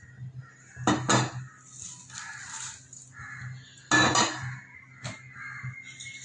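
Stainless steel pan clinking and scraping as dry-roasted curry leaves are tipped out of it: two light clinks about a second in, a rustle of leaves sliding across the metal, and a louder clank about four seconds in.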